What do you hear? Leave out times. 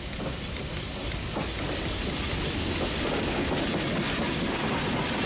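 Steam locomotive pulling a short freight train past at close range, its running gear and the cars' wheels on the rails growing louder as it nears.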